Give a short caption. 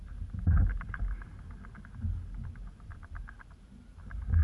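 Water sloshing against a plastic sit-on-top kayak's hull with an uneven low rumble, broken by several sharp knocks on the boat.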